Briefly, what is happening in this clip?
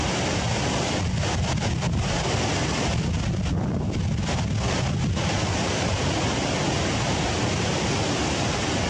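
Loud, steady rush of floodwater spilling over a curved concrete dam spillway and cascading down its stepped side channel into a churning basin: the reservoir is overflowing.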